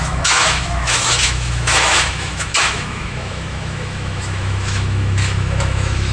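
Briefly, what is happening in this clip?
A few short rustles and clicks, as of small things being handled, over a steady low hum.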